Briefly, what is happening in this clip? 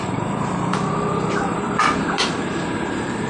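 A few sharp, brief knocks and taps.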